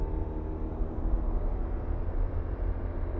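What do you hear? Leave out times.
BMW R1100RT's air/oil-cooled boxer twin running at cruising speed, under heavy low wind rumble on the microphone.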